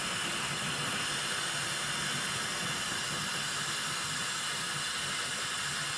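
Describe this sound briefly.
Oxy-fuel brazing torch flame hissing steadily while a joint on a refrigerator compressor is silver-brazed.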